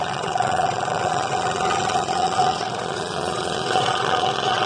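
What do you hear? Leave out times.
Scroll saw running, its blade cutting through a thin wooden workpiece: a steady mechanical buzz with a faint hum.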